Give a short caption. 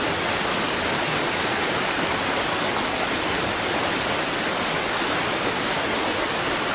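Steady, unbroken rushing of creek water, an even hiss with no change in level.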